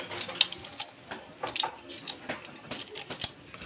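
Dry coconut husk and dried leaf sheaths being torn and peeled off a sprouted coconut by hand: irregular crackling and snapping, with short sharp clicks at uneven intervals.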